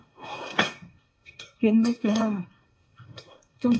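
A metal spoon clinking against dishes: a few sharp, short clinks, one about a second in and two more shortly after, with a couple of faint clicks later.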